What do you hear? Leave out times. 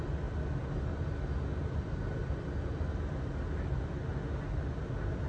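Steady cockpit noise of a Boeing 747-400 on approach: an even rush of airflow and engine noise, with a faint high tone over it.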